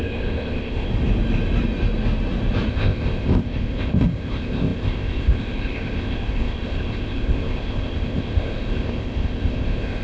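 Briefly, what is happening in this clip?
Loaded coal hopper cars rolling slowly past, a continuous low rumble of steel wheels on rail, with steady high ringing tones over it. Heard from inside a car.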